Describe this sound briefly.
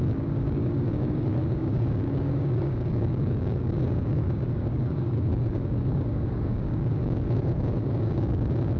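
Steady low rumble of wind buffeting an outdoor microphone.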